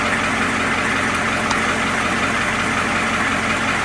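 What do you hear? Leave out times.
A vehicle engine idling steadily.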